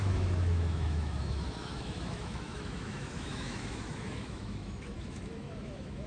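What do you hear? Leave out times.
Street traffic: car and pickup truck engines running and passing close.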